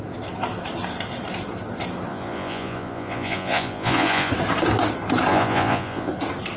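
Cardboard tool boxes and packaging being handled and set down: a few short rustles and scrapes about halfway through, after a quiet start.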